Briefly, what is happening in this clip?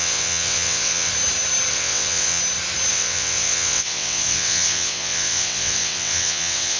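Electric angle grinder running steadily with a high whine, its disc grinding down the steel head of an old hammer being restored.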